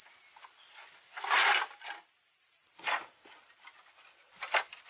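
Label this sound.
insect, bamboo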